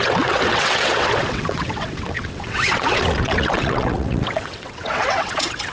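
A large pike thrashing at the surface beside a boat: bursts of splashing and slapping water, loudest in the first second and again about three seconds in, as it is played to the landing net.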